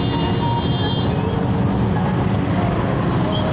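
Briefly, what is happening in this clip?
Road traffic noise in a jam: a steady, loud, low engine rumble from idling and creeping cars and motorbikes.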